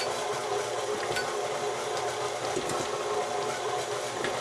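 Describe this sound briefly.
KitchenAid Classic stand mixer running steadily, its flat beater shredding cooked chicken in the stainless steel bowl.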